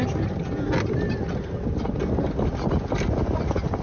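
Steady low rumble of an open-sided cart driving over grass, with wind buffeting the microphone.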